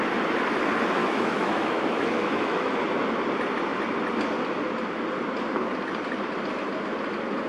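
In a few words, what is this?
traffic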